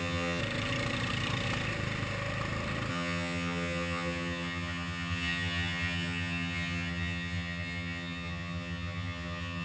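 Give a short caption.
ATV engine running as the quad rides along.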